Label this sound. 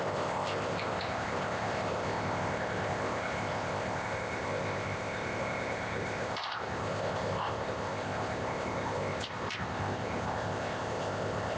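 grinding wheel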